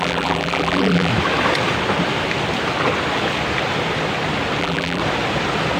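Steady rush of a fast-flowing, muddy river running over rocks, with a couple of sharp clicks, the loudest near the end.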